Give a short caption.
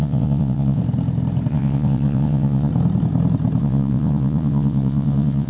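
1978 Honda GL1000 Gold Wing's flat-four engine idling steadily through aftermarket exhausts.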